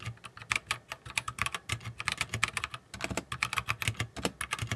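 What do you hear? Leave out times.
Typing on a KBDFans 60% wooden-case mechanical keyboard with Gateron Yellow linear switches mounted without a plate: fast, continuous keystrokes with a few short pauses.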